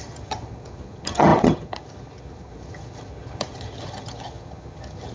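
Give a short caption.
Light crinkling and clicking of deco mesh and ribbon loops being handled and tied on a wreath, over a steady low hum.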